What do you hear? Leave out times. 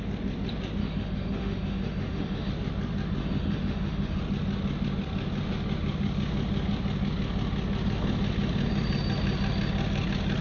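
Diesel locomotive engine running steadily with a deep, even hum.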